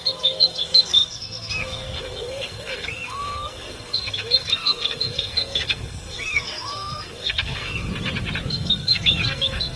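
Several songbirds chirping and singing together, with quick runs of short high notes and little rising-and-falling whistles. Underneath is a low rumbling noise that grows stronger near the end.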